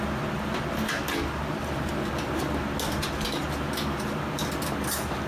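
Scattered light clicks and taps as a Harley-Davidson fuel pump assembly, with its fuel hose and wiring, is handled and fed back into the gas tank, over a steady low background hum.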